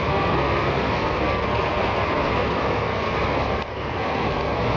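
Off-road 4x4 engine running steadily as the vehicle drives slowly over a muddy track, under a dense, even noise. The sound briefly drops a little under four seconds in.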